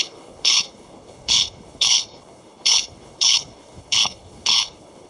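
Corncrake calling: a two-note call in pairs, each pair about a second and a half apart, four pairs in a row.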